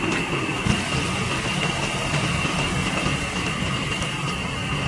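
A glass pot lid is lifted off a cooking pot with one light clink about a second in, over a steady low hum.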